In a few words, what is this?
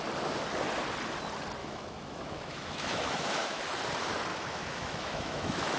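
ocean waves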